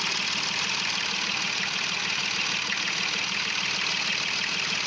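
Perkins three-cylinder diesel engine idling steadily.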